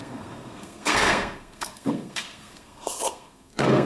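Sudden bangs or knocks in a room, four of them: one about a second in, two smaller ones after it, and the loudest just before the end, each dying away within half a second.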